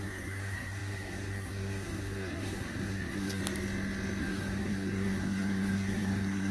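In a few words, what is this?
motor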